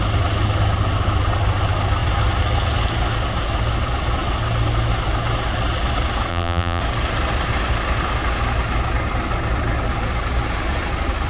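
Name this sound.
truck engine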